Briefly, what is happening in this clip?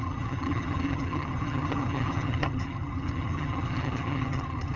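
Steady wind rushing over the microphone of a camera on a racing bicycle at speed.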